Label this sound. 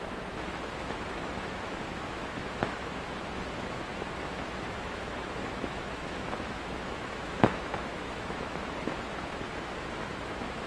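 soundtrack hiss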